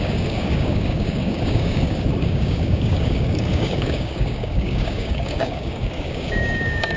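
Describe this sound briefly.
Wind buffeting the microphone and small waves lapping against shoreline rocks, a steady rough rush.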